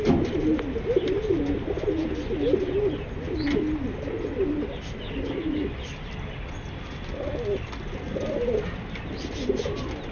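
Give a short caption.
Pigeons cooing.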